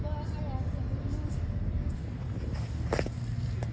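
Outdoor background: a steady low rumble, with faint wavering voices in the first second and a half and one sharp click a little over three seconds in.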